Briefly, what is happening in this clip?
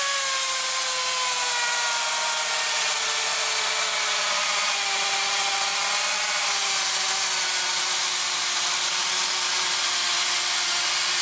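Makita cordless electric chainsaw cutting through a wooden stump.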